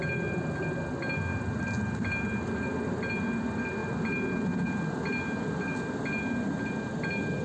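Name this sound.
crossing bell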